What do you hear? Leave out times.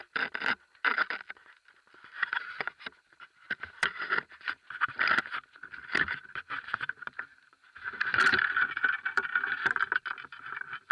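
Handling noise of a 9 m telescopic carbon fishing-rod pole carrying the camera as it is extended and raised.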